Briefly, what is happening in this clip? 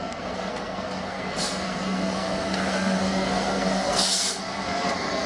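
Two diesel locomotives, a Class 66 leading a Class 57, both with EMD two-stroke diesel engines, running past at low speed. The engine notes rise as they approach and get louder.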